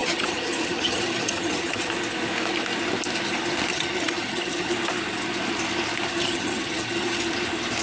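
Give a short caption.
Steady sound of running water, with scattered sharp clicks from box turtles biting pellets and knocking against a plastic feeding plate.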